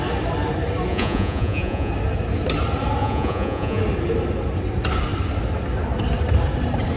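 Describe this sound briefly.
Badminton rackets striking a shuttlecock during a doubles rally.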